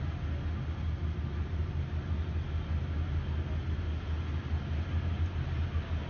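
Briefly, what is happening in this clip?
Ferry's engines running as it pulls away, a steady low drone, with the churn of propeller wash.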